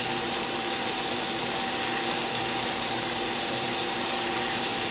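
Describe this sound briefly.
Hottop coffee roaster running its cooling cycle: a steady motor hum with a fixed whine over a high hiss from the cooling fan, as the stirring arm turns the freshly roasted beans in the cooling tray.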